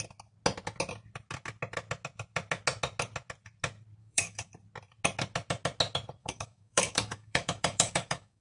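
Metal teaspoon clinking quickly against a small ceramic bowl while stirring dry yeast into warm water, about five light clicks a second with a couple of short pauses.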